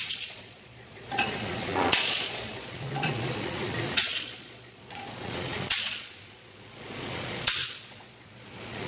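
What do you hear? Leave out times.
Sticker labeling machine running with a steady motor hum.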